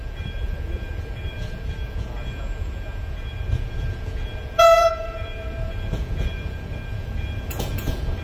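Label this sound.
electric train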